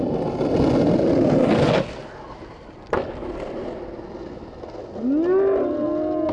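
Skateboard wheels rolling loud on concrete, stopping abruptly about two seconds in, then a single sharp clack of the board a second later. Near the end a person lets out a long yell that rises and then holds one pitch.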